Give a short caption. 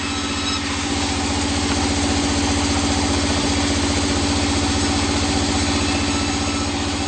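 Large sawmill band saw running steadily, its motor and blade giving a constant hum with a steady tone, the loudness swelling slightly as teak boards are fed through the blade. The blade is cutting hard teak and feels blunt.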